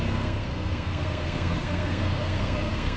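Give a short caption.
Single-cylinder Honda Tiger motorcycle engine of a homemade mini dump truck running steadily under load while hauling about 1.6 tonnes of sand.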